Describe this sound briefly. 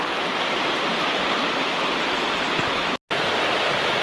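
Clear mountain stream rushing over stones, a steady wash of running water.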